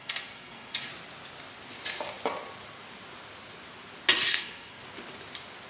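A large kitchen knife cutting steamed tapioca into strips on a stainless steel plate, the blade knocking and scraping against the metal in a handful of short, irregular clatters. The loudest, a brief scrape, comes about two-thirds of the way through.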